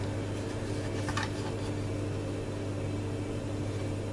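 A steady low electrical-sounding hum with a faint hiss, and a soft brief rustle about one and a half seconds in as hands press soft dough on a wooden board.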